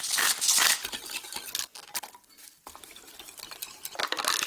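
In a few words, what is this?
knife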